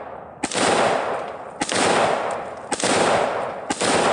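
AR-15 rifle firing 5.56 rounds in slow, aimed semi-automatic fire: four shots about a second apart, each trailing off in a long echo.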